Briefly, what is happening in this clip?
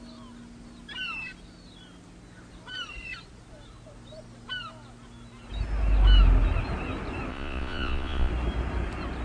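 Gulls calling repeatedly, short arched cries over the harbour.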